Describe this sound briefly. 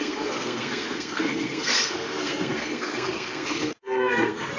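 A cow being milked by hand: rhythmic squirts of milk hitting milk already in a steel bucket, over the steady background noise of a cowshed.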